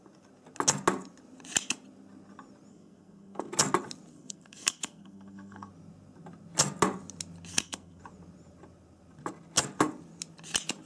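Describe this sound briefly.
Spring-loaded desoldering pump (solder sucker) snapping repeatedly as it sucks molten solder from a chip's through-hole pins on a circuit board.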